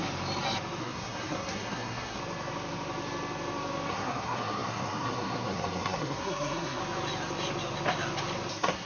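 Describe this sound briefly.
JCB 3DX backhoe loader's diesel engine running under working load as the backhoe digs.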